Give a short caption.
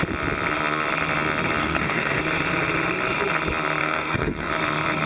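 A multirotor's brushless motors and propellers whining, their pitch rising and falling with throttle changes, mixed with wind rushing over the onboard camera's microphone.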